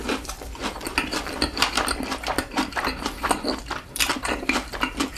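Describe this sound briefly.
Close-miked chewing and crunching of a crispy Cheetos-coated cheese stick and fried chicken.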